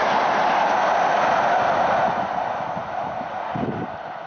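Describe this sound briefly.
CrossCountry Class 43 HST, power cars 43304 and 43366, running through a station at speed.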